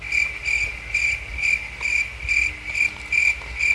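High, insect-like chirping repeated about twice a second, as from a cricket. It cuts off suddenly at the end.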